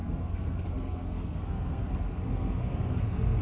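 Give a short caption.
Road and engine noise heard from inside a moving car's cabin: a steady low rumble of tyres and engine at highway speed.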